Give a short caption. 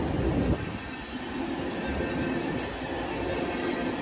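A freight train of tank cars rolling steadily past, steel wheels clattering over the rail joints.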